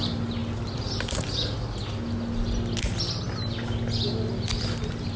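Hand secateurs snipping young Leyland cypress shoots: three sharp cuts about a second and a half apart, the middle one loudest.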